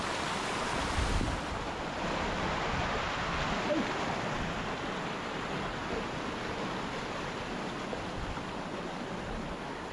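Mountain river water rushing steadily.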